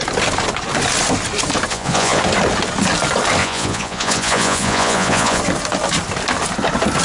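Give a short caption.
Lohmann White laying hens clucking and calling while being handled, with wings flapping and cardboard boxes being handled in irregular bursts.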